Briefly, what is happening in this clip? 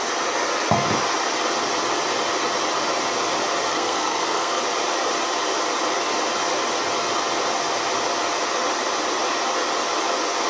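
Handheld hair dryer running steadily, a rush of air with a thin high whine, as it blow-dries hair over a round brush.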